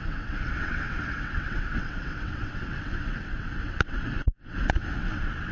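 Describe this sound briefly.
Car driving along a snowy road, heard from a bonnet-mounted camera: steady wind noise on the microphone over road and engine rumble, with a steady hiss-like band throughout.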